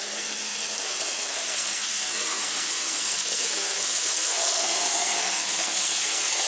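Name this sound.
model train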